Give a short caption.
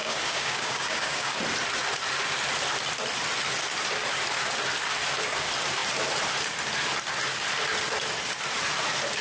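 A dense, continuous clatter of many small plastic Lego balls rolling, dropping and knocking together as they pass through a Lego ball-moving machine, mixed with the clicking of its Lego mechanisms.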